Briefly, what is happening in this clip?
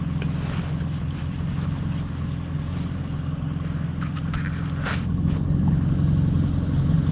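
Small boat's outboard motor running steadily.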